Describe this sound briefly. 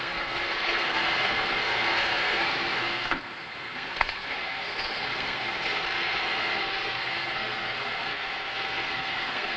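Chipmaster centre lathe with hydraulic profiler and capstan attachment running and cutting steel: a steady machining din with several faint humming tones, broken by a few sharp clicks.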